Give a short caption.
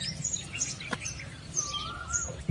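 Small birds chirping, with a few dull thuds of wet clay being kneaded and pressed by hand on a stone slab, about three in all.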